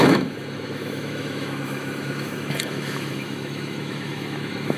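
Subaru Sambar mini truck's cab door slams shut just after the start, then the truck's rear-mounted engine idles steadily, running smoothly with no unusual noises.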